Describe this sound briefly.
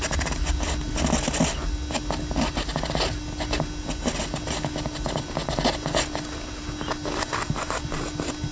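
A paper blending stump, and later a white watercolour pencil, scratching across a black-painted MDF board in many quick, short sketching strokes.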